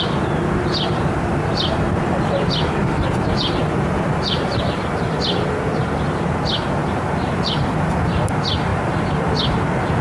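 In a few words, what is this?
bird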